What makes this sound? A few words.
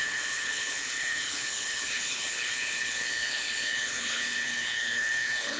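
angle grinder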